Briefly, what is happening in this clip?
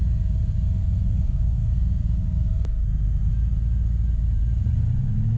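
Turbocharged engine of an RX-7 idling, heard from inside the cabin.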